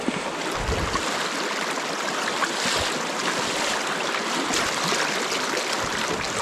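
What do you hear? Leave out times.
Steady rush of a fast, shallow freestone stream running over riffles.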